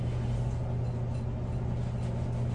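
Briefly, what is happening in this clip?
A steady low hum with faint rustling as a towel is rubbed over short, damp hair.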